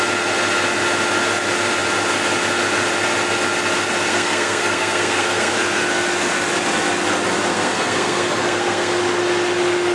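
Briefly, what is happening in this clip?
Tractor-driven grain grinder running steadily at work, blowing ground grain out of its discharge spout: a loud, even mechanical drone with a steady hum and the rush of the grain stream.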